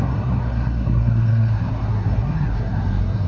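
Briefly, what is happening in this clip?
Heavy diesel engines of a semi truck and a wheel loader working under load.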